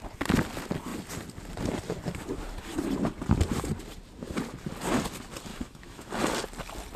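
Foam sleeping mats being handled and laid down: irregular rustling and crinkling with a few light knocks.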